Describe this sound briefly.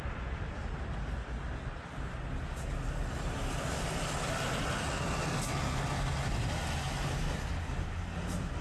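Car road noise, a steady low rumble while driving.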